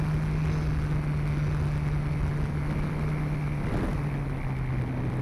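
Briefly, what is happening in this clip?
Electric motor and propeller of a Multiplex FunCub RC plane heard from its onboard camera, running steadily with air rushing past.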